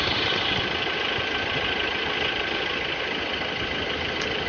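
Twin rear-mounted jet engines of a small business jet running at taxi power: a steady whine over a low rumble.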